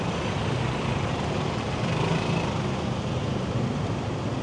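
Motorbike ridden through city traffic, its engine running steadily under a continuous rush of road and traffic noise.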